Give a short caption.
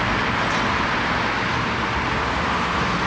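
Street traffic noise from road vehicles, a steady even roar.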